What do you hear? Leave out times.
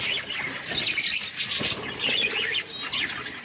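A flock of budgerigars chattering.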